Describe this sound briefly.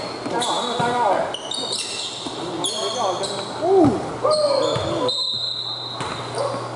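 A basketball bouncing on a hard indoor court during play, with short, high sneaker squeaks and players' voices calling out.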